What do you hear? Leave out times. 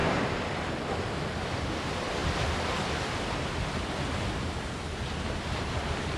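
Ocean surf surging and breaking against rocky ledges, swelling louder several times, with wind buffeting the microphone.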